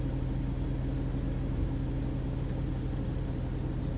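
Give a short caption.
A steady low mechanical hum over a background hiss, unchanging in pitch and level.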